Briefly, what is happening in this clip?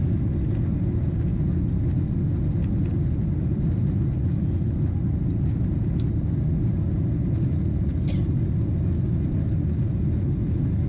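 Cabin noise of a Boeing 777-300ER at takeoff thrust through the takeoff run, liftoff and initial climb: its GE90-115B engines and the airflow make a loud, steady, low noise that holds level throughout.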